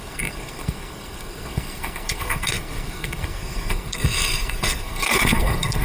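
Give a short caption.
Handling noise of a boat-mounted camera being turned: a few light clicks.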